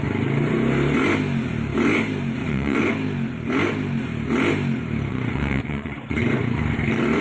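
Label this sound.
motorcycle engine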